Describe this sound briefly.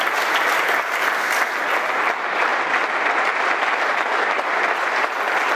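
A standing audience applauding in a hall: sustained, steady clapping from many hands.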